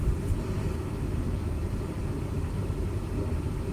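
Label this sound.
background noise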